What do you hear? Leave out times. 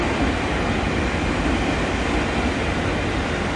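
JR East E653 series electric train pulling away and accelerating past.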